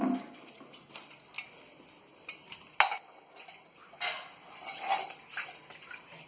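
Small steel tumbler knocking and scraping on a wet concrete floor in a string of separate clinks and scrapes. A sharp metallic clink about three seconds in is the loudest.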